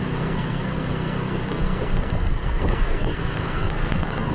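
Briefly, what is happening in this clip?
Motorcycle riding through city traffic.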